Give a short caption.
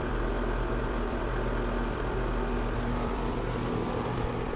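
Heat pump outdoor unit running in heat mode, compressor and condenser fan giving a steady hum with several steady tones.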